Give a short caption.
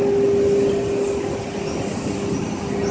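ED4M-series electric multiple unit moving slowly past on the rails.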